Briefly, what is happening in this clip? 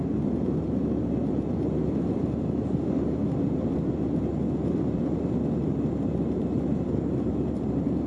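Steady drone inside the cabin of an Airbus A320-214 in flight, heard from a window seat over the wing: the hum of its CFM56 jet engines blended with rushing airflow over the fuselage, low and even throughout.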